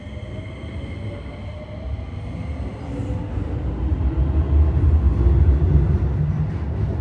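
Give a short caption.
Keio 8000 series commuter train heard from inside the car as it pulls away.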